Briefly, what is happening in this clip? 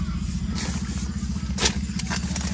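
A small engine running steadily, with scattered clicks and knocks over it.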